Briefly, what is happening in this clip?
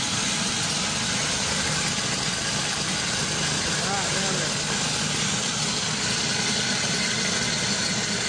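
Electric plate grinder mill with iron grinding plates, driven by a 3-horsepower motor, running steadily while milling grain into meal.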